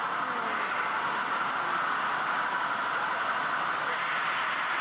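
Kiddie amusement-park train running along its elevated rail track, giving a steady, even running noise.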